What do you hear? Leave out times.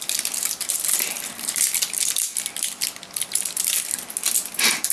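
Pliers cutting and twisting the nickel tabs off 18650 lithium-ion cells in a laptop battery pack: irregular metal clicks, snips and clinks, with crinkling of the insulation paper.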